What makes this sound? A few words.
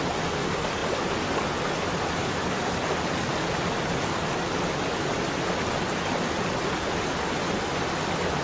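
noise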